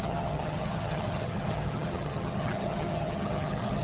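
Sport-fishing boat's engine running steadily with an even low drone, over the rush of the churning wake.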